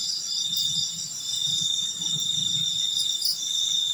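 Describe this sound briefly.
Crickets and other night insects trilling steadily in a high-pitched chorus.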